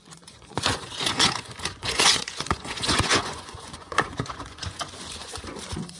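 Cardboard box of refrigerated pastry dough being opened and the paper-wrapped dough roll slid out and handled: irregular crinkling and rustling of paper and cardboard with small scrapes and clicks.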